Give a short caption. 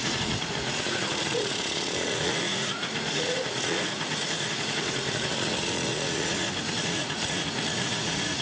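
Yamaha Jog scooter's 50cc two-stroke single-cylinder engine running.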